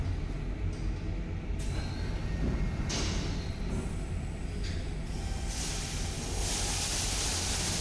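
Tammermatic T700 rollover car wash machine running with a steady low hum and spraying the car. Near the end a louder, steady hiss of spray sets in as the soap stage begins.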